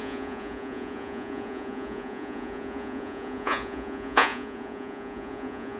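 Kimchi frying in a pot on a tabletop cooker, under a steady low hum, with a metal spoon clinking against the pot twice about three and a half and four seconds in as it is stirred.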